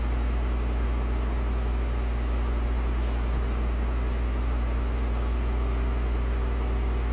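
A steady low hum over an even hiss, unchanging throughout, with no distinct knocks or voices.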